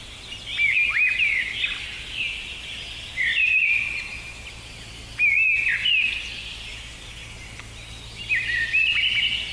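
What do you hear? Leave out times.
A songbird singing.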